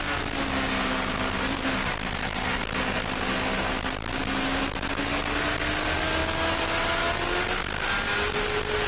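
Motorcycle engine at speed on a track, heard from a camera mounted on the bike with heavy wind rush over the microphone. The engine note holds steady for the first few seconds, through the lean of a corner, then rises steadily as the bike accelerates out.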